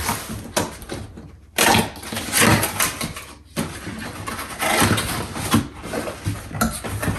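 Cardboard boxes and plastic air-pillow packing rustling, scraping and knocking as a boxed ring light is pulled out of a shipping carton and its top flap is opened, with a sharp knock about two and a half seconds in.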